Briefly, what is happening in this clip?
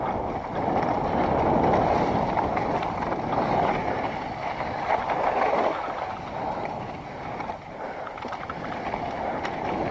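Mountain bike riding a dirt and rock singletrack, heard from a helmet-mounted camera: a continuous rushing rumble of tyres on the trail and wind on the microphone, with a few sharper knocks over bumps.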